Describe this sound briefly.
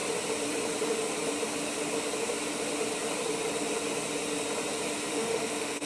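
Countertop blender motor running steadily, grinding peanuts into peanut butter: a constant whir with a steady hum.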